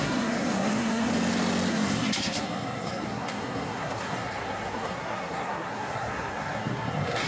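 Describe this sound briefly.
Steady city street traffic noise.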